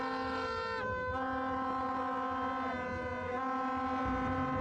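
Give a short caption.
Handheld horns blown by protesters in long, steady, overlapping blasts on one low note.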